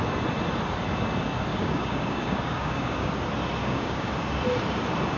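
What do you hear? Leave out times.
Steady road-traffic noise, an even rush with no single vehicle standing out.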